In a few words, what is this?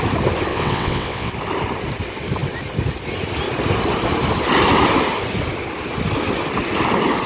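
sea waves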